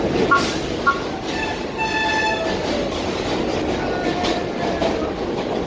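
R32 subway train running into an elevated station with a steady rumble. Two short beeps sound about half a second in, a horn blows for about a second at one and a half to two and a half seconds in, and a wheel squeal glides downward in pitch later on.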